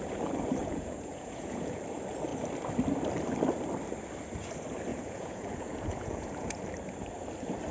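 Sea water washing against shoreline rocks with wind buffeting the microphone: a steady, rough rush with no clear rhythm.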